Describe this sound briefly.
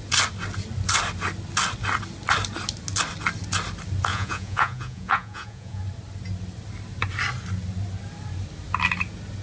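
Kitchen knife chopping green onions on a bamboo cutting board.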